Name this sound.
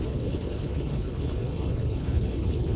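thunderstorm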